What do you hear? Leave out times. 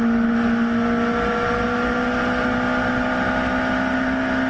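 Honda CBR600RR's inline-four engine running at cruising revs, its note sinking and rising slowly as the throttle changes, over wind noise.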